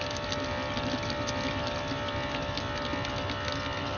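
Small rechargeable electric water pump running steadily with a constant hum, with water splashing as it fills a container.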